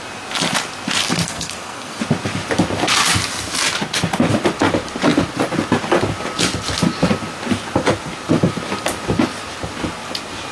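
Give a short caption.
Irregular soft taps, scrapes and rustles of a kitten pouncing and batting at a handheld light-up teaser toy on a carpet.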